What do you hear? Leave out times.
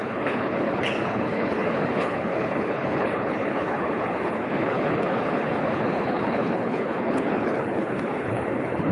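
Steady outdoor city background noise.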